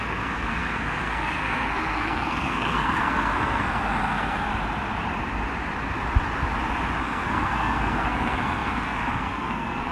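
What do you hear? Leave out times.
Road traffic on a multi-lane road: a steady hiss of tyre and engine noise that swells and fades as vehicles go by.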